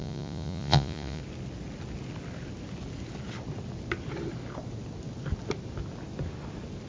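Thick coffee sponge-cake batter pouring from a bowl onto parchment paper in a square baking pan, with soft patter and small plops as it lands. A single sharp tap about half a second in.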